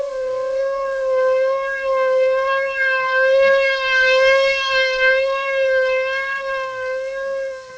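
Documentary score: a single long held note with a rich, slightly wavering tone, dropping away near the end.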